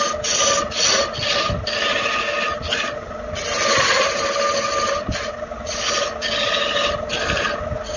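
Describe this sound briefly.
A turning tool cuts a spinning wood blank on a wood lathe, with the hiss and scrape of shavings tearing off. It comes as a run of short strokes with brief pauses.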